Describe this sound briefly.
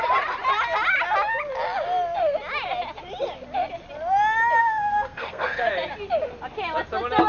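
A group of young children shouting and squealing excitedly over one another.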